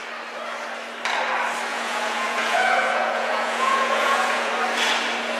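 Ice hockey skates scraping and carving on the rink ice, with voices calling out over a steady low hum; it gets louder about half a second in.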